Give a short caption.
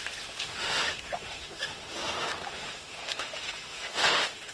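African elephants drinking at a waterhole: water trickling and splashing as their trunks draw it up and spill it.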